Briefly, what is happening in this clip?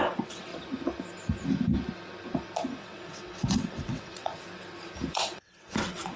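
Pomegranates being snapped off the tree among rustling branches, with scattered sharp snaps.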